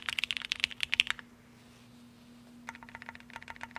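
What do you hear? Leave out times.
Typing on a Lin Whale custom mechanical keyboard with broken-in, lubed and filmed Gateron Ink switches, a POM half plate and GMK keycaps.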